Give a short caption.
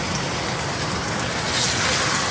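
Plantain slices sizzling as they fry in hot olive oil in a pot.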